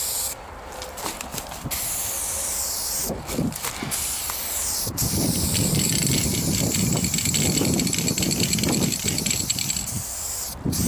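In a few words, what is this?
spray can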